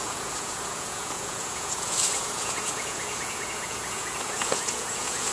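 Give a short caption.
Honeybees in an opened hive, buzzing in a faint, steady hum.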